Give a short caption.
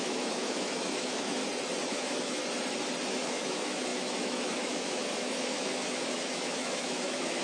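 Rittal enclosure cooling unit running: a steady rush of fan air with a constant low hum, unchanging throughout.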